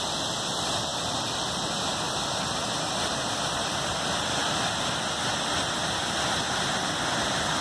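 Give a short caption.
Waterfall plunging over rock into a pool: a loud, steady rush of falling and churning water.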